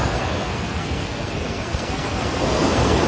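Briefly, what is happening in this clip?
Ocean waves washing in against a rocky shoreline.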